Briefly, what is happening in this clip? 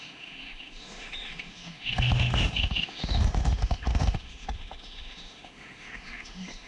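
Wild animal calls.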